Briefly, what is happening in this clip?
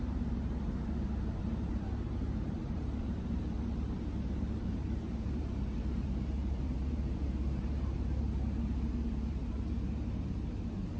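Passenger ferry's engines running steadily under way, a deep even drone heard from the open stern deck, with a rushing haze of wake and wind over it.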